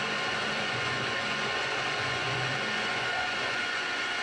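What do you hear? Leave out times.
CNC mill engraving an aluminium panel.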